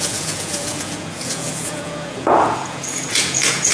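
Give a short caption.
Salt and pepper being added into a Moulinex Companion's stainless steel bowl.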